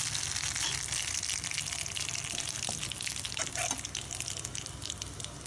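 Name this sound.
frying spices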